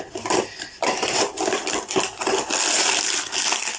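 Foil mystery-figure bag crinkling and rustling in irregular crackles as it is pulled from its small cardboard box and handled.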